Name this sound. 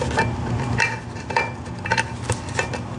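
can opener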